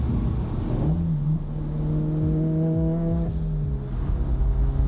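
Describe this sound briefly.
Turbocharged Subaru BRZ's flat-four engine heard from inside the cabin while driving.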